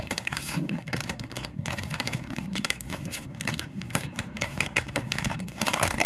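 Dense light clicking and rustling from packaged items being handled, with a few sharper taps partway through.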